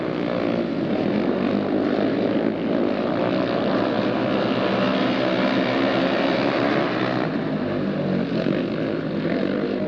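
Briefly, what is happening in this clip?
Several speedway motorcycles racing, their single-cylinder engines running hard in a continuous drone whose pitch keeps shifting as the bikes go round the track.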